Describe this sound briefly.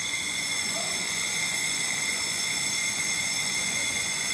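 Laser cutting machine running as its head cuts: a steady hiss with several high, even whining tones.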